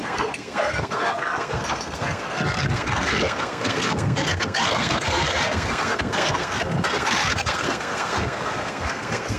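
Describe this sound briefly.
Passenger train coach running on the track: a steady clatter of wheels on the rails and the carriage rattling, with many quick knocks and clicks.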